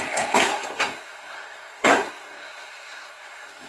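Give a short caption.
Parts of an all-bronze South Coast No. 5 sailing winch being handled and set down on a wooden workbench during disassembly: a few metallic clinks and knocks.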